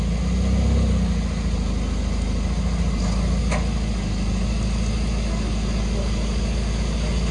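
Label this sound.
car engine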